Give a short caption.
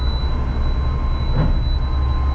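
Garbage truck's engine and hydraulics running as the ejector blade is worked from the cab controls, heard from inside the cab.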